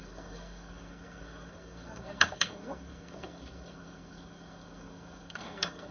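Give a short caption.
A metal spoon clinking against a glass jar and a small saucepan as milk is spooned into and stirred.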